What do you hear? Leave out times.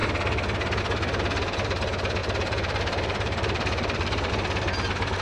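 IMT 558 tractor's diesel engine running steadily.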